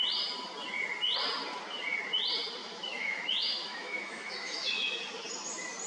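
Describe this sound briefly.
Several songbirds calling and singing.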